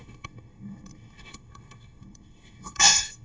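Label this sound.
squeaky toy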